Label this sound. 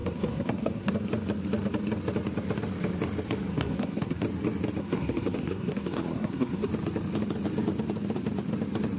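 motorcycle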